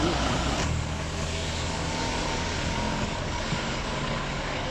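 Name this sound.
fire engine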